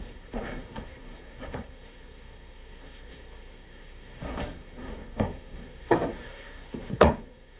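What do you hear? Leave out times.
Heavy-duty steel tie rod and its threaded tie rod ends being handled on a wooden workbench as the ends are screwed in and the bar is shifted into line: irregular rubbing and scraping with scattered clicks and knocks.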